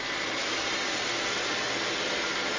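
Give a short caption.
Roomba robot vacuum running with a steady whirring hum.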